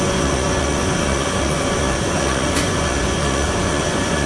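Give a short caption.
Cabin sound of a JR West 123 series electric railcar standing still: its onboard equipment hums steadily with several held tones, and there are a couple of faint clicks.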